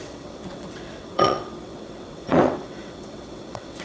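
Two sharp clinks about a second apart, a basting brush knocking against a small glass bowl of melted butter. The first has a brief ringing.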